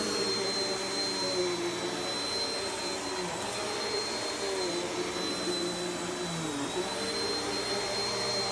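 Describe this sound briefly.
Bissell PowerForce bagless upright vacuum running on a thick shag rug.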